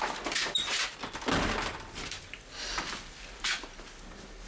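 A door being handled and shut, with a low thud about one and a half seconds in and several lighter knocks and clicks around it.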